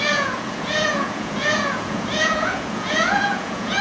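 Green parakeet giving a string of short, arching, pitched calls, evenly repeated at about one every two-thirds of a second.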